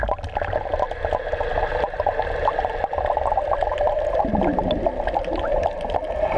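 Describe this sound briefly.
Muffled underwater sound from a camera in a waterproof housing moving over a coral reef: water rushing and gurgling against the housing, with a steady crackle of many small clicks.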